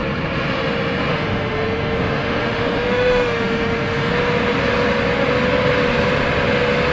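A motor running steadily: one held whine over loud rushing noise.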